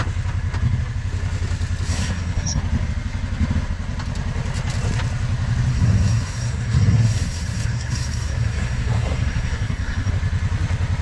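Kawasaki side-by-side's engine running at low revs as it crawls over rock, with two short throttle surges about five and a half and six and a half seconds in.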